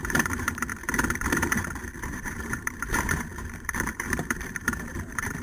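Rolling rumble and rattle of a dryland dog-racing kart bouncing over a rough dirt trail, with wind buffeting the microphone.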